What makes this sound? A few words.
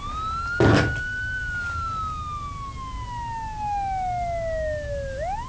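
siren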